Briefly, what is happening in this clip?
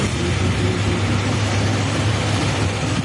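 Heavy diesel engine running steadily with a deep, constant hum.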